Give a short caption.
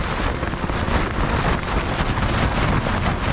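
Gale-force wind buffeting a small backpacking tent, its fabric flapping hard and without let-up, with heavy wind rumble on the microphone.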